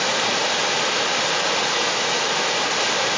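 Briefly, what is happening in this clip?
Ban Gioc Falls, a wide multi-tiered waterfall, pouring over its cascades into the river pool: a steady, even rush of falling water.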